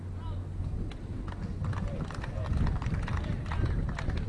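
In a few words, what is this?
tennis match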